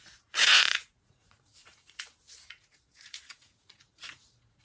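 A clear plastic photo card case being handled: one brief loud plastic scrape about half a second in, then faint clicks and rustles of the case and cards.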